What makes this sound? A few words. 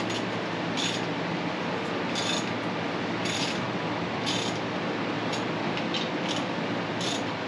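ratchet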